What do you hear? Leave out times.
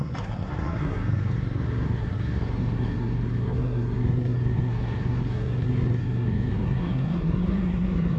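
Honda Shadow Spirit 750's V-twin engine running under way.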